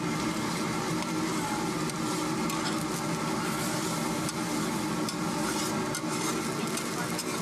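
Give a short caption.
Pork fried rice sizzling in a large wok as a metal spatula stirs and tosses it, with occasional clinks of metal on metal over a steady hum.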